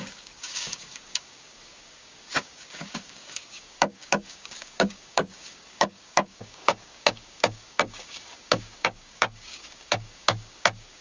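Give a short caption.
Repeated sharp knocks of wood on wood as round wooden poles are tapped and set into place.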